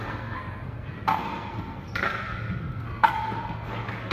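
Pickleball paddles striking a hard plastic ball during a doubles rally: four sharp pops with a short ringing tail, roughly a second apart, the second and fourth softer. A steady low hum runs underneath.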